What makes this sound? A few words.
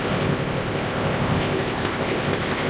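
rain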